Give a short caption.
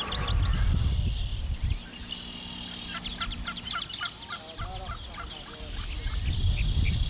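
Morning birdsong in open country.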